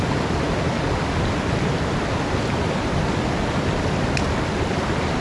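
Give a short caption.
Steady rush of a shallow creek flowing over rocks.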